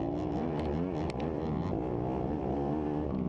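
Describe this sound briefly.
YCF SP3 pit bike's single-cylinder four-stroke engine, heard close up under hard riding, revving up and dropping back again and again as it pulls through the gears on a dirt track. A few sharp knocks come through as the bike hits ruts.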